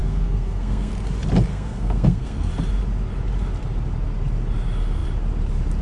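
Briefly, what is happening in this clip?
Lada Niva Travel heard from inside the cabin while driving slowly off-road: a steady low engine and road drone.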